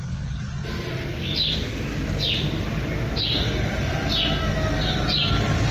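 Low rumble of a car driving, heard from inside the cabin. From about half a second in, a bird chirps over it again and again, short high chirps about once a second.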